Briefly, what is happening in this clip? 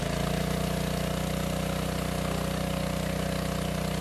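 Small petrol-engine water pump starting up.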